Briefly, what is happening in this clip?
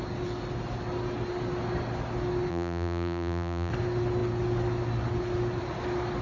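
Underground metro station ambience: a steady mechanical hum with a constant tone and a low drone over a continuous background rush.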